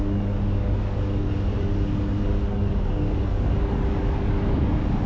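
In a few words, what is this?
aircraft engine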